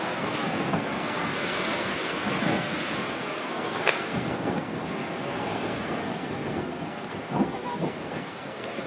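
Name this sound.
waves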